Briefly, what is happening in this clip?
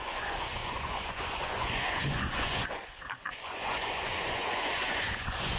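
Skis sliding and scraping down a snow slope, a rushing hiss that swells and fades with the turns, mixed with wind on the microphone and a few sharp clacks.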